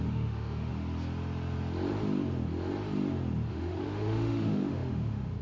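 Honda CRF150L's single-cylinder four-stroke engine revving through a Norifumi Noctus T3 aftermarket exhaust. It holds a raised idle, then is blipped up and down three times before easing back near the end.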